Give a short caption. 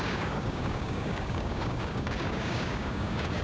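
Loud onboard sound of a racing kart at speed: the kart's engine running, largely buried under heavy wind rumble on the camera's microphone.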